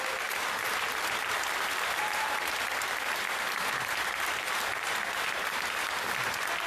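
Audience applauding steadily: many hands clapping together, a dense even patter at a fairly loud level.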